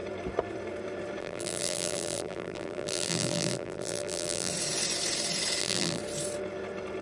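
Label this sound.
lathe sanding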